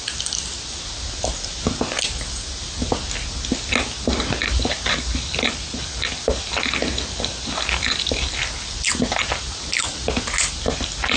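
Close-miked chewing of a mouthful of marshmallow-filled s'more cookie: irregular mouth clicks that come thicker in the last few seconds.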